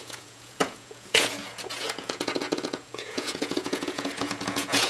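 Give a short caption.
A pet rat's claws scrabbling and clicking on a hard surface as it scampers about and plays with a hand.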